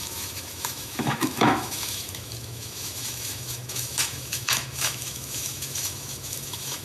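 Clear plastic wrapping crinkling and crackling in the hands as it is pulled off a small part, in scattered short crackles, the loudest about a second in, with a couple of sharp ticks a little after halfway.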